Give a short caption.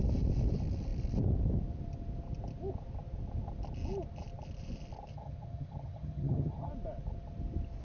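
Wind buffeting the camera microphone in gusts, a loud low rumble that swells and fades, with indistinct voices underneath.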